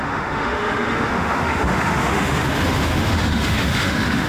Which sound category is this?
Sound effects > Vehicles